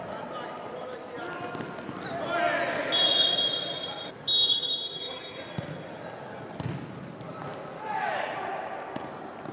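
Referee's whistle blown twice, a long blast then a shorter one, over shouting voices and the knocks of a futsal ball on an indoor court.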